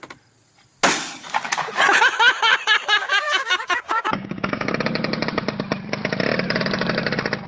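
A shotgun fires with a sudden loud bang about a second in, followed by about three seconds of loud yelling. Then a dirt bike's engine runs hard with a rapid, steady buzz.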